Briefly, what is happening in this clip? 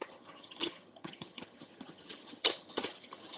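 Hands opening a small cardboard trading-card box and handling the packs: irregular crinkles, scrapes and taps of cardboard and wrapper.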